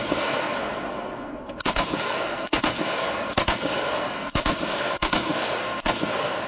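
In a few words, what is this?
machine gun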